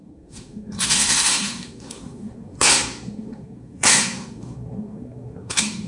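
Hard plastic flower-shaped bead case being handled and snapped open: a short rattling crackle, then two loud, sharp plastic snaps a little over a second apart, and lighter clicks near the end.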